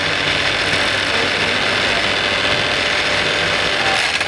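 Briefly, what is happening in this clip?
Working model wood chipper on an RC truck running as branches are fed into it.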